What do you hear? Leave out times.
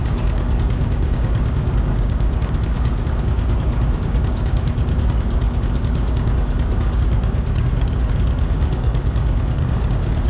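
Tractor engine idling steadily, a low, even rumble.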